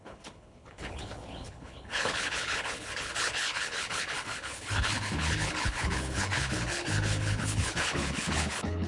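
Hand sanding block worked quickly back and forth over an epoxy-coated plywood panel: a loud rhythmic rasp of several strokes a second, starting about one and a half seconds in. This is the sanding of a cured epoxy coat.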